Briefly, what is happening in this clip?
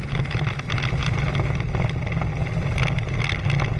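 Wind buffeting the camera microphone and water rushing and splashing past the hulls of a Prindle 16 catamaran sailing at speed.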